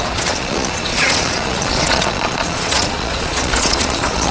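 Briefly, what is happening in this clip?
Eurasian otters swimming and diving at a lake's surface: water sloshing and trickling, broken by many small splashes and drips.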